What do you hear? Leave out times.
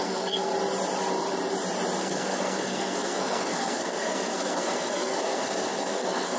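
Pressure washer running, its wand spraying water in a steady hiss over the hum of the pump, with a few brief squeals.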